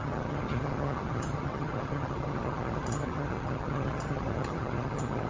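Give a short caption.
Computer mouse clicking: about seven faint, sharp clicks at irregular intervals as objects are selected and dragged, over a steady low hum.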